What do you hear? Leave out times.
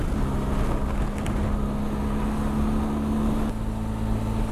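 Wind rushing over the microphone of a motorcycle riding at road speed, with the bike's engine running underneath.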